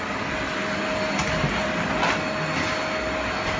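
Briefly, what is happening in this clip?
Steady rushing noise with a constant mid-pitched hum under it, and a few light knocks and clicks scattered through.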